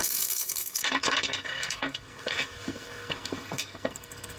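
A brief rustle of packaging, then a run of small metal clicks and clinks as loose bolts and nuts are handled against a brass flange valve.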